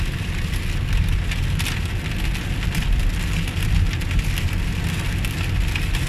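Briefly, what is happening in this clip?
Car cabin noise while driving on a wet motorway: a steady low rumble of engine and tyres, with the hiss of rain and wet road.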